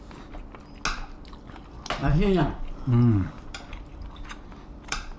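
Metal spoon and chopsticks clicking against ceramic bowls and plates a few times, the sharpest click about a second in, with soft chewing.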